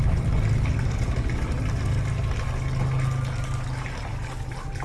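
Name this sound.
water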